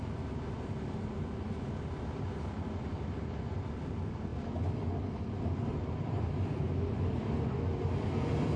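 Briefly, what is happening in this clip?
2011 NABI 416.15 transit bus heard from its back seat, its Cummins ISL9 inline-six diesel and ZF Ecolife automatic running under way with the radiator fan on.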